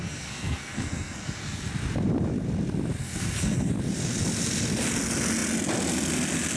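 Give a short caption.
The four OS 91 four-stroke glow engines of a 1/12-scale model C-130 Hercules running as the model comes in low and lands, growing louder as it nears and passes close.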